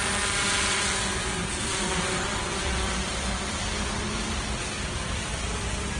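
Multirotor drone's propellers buzzing steadily in flight, a whining hum with a slight wobble in pitch over a low rumble.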